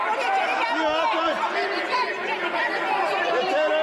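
Many voices talking and shouting over one another at once: the uproar of members in a parliamentary chamber.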